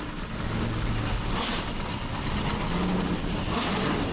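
Historic GT racing car's engine running at low speed as the car creeps along, a deep uneven rumble with two short louder rushes, about a second in and near the end.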